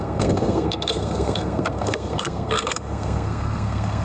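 Horse trailer's metal side door to the living quarters being swung and shut: a run of sharp metallic clicks and rattles from the door and its latch in the first three seconds. A low steady hum runs underneath.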